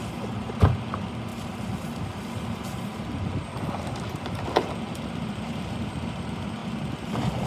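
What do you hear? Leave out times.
Rear-loading garbage truck's diesel engine idling steadily.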